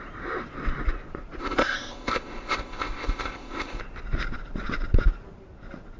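Two sharp knocks about three and a half seconds apart, the first with a brief clinking ring, over faint rustling.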